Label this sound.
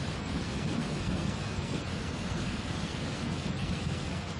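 thunder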